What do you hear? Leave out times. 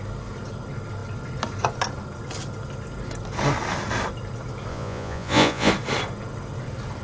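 Memory sticks being handled and fitted into a motherboard's DIMM slots, with plastic slot latches clicking.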